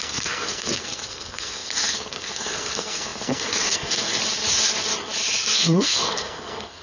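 Footsteps and brushing through dry leaf litter and twiggy undergrowth, with many small crackles and rustles. About five and a half seconds in, a short pitched sound rises and falls briefly and is the loudest thing heard.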